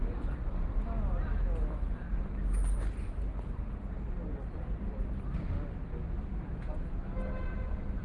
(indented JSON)
{
  "title": "上海浦東新區陸家嘴金融貿易區 - in the street",
  "date": "2013-11-21 12:19:00",
  "description": "Noon time, in the Street, Walking through a variety of shops, Construction Sound, Traffic Sound, Binaural recording, Zoom H6+ Soundman OKM II",
  "latitude": "31.23",
  "longitude": "121.51",
  "altitude": "15",
  "timezone": "Asia/Shanghai"
}